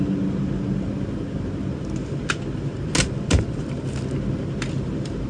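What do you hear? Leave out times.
Plastic CD jewel case being handled and opened: a few sharp clicks.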